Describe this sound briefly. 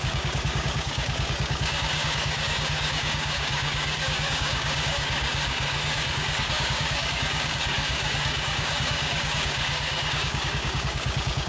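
Matchless G3L WD's single-cylinder engine running on its stand with the primary chain case off, an even, fast firing beat.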